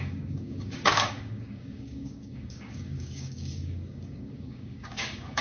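Pennies clinking as they are dropped one at a time into a tin foil boat floating in water, landing on the pennies already inside. There are a few separate clinks, the loudest about a second in, then a quick cluster about five seconds in.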